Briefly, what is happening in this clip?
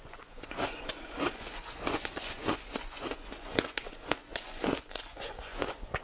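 Ice being crunched and chewed close to the microphone.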